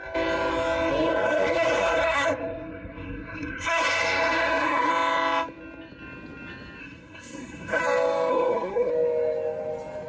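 Horn of an ACE commuter train's CEM cab car sounding three blasts: two long ones, then a third whose pitch drops as the cab car passes. The rumble of the bi-level cars rolling by runs underneath and between the blasts.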